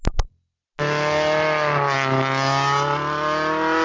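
A few loud sharp cracks in the first half second. Then the engine of Thierry Neuville's Hyundai i20 N Rally1 car runs steadily and fades as the car pulls away, its pitch sagging slightly.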